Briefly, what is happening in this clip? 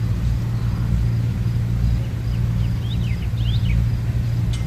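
Outdoor ambience: birds chirping in short scattered calls over a steady low hum.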